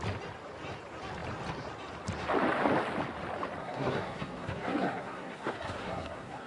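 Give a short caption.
River water splashing and sloshing as a crocodile moves through the shallows gripping a hippo carcass.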